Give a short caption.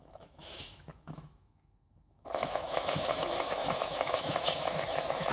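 A pug rubbing and pushing its face through a shaggy rug.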